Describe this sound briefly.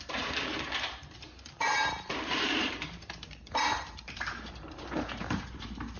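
A beagle's claws clicking on a hardwood floor, mixed with a person's footsteps.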